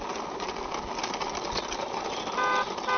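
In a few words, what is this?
car horn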